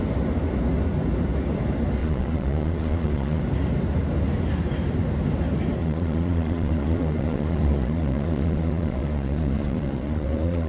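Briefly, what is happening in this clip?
Lisbon Metro train heard from inside the carriage, running through a tunnel and slowing into a station. A dense low rumble of wheels and running gear eases off gradually, with faint whining tones gliding in pitch.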